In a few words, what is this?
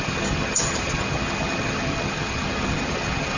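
craft tools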